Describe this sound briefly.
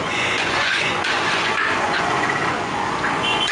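A metal ladle knocking and scraping against a large aluminium pot as a batch of rice is turned over.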